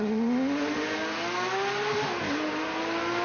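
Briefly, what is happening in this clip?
Porsche 991 GT3's flat-six engine with a newly fitted Sharkwerks exhaust, revving hard as the car accelerates away. The pitch shoots up, dips.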